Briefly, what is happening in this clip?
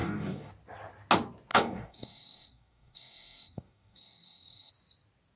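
Front-loading washing machine ending its cycle.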